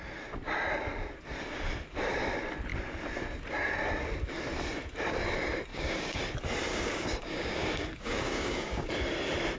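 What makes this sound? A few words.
breathing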